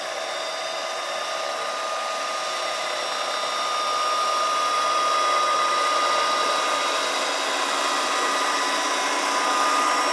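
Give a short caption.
Large electric scale model Bell 212 helicopter lifting off and hovering low: a steady electric-motor and gear whine over the hiss of the turning rotor.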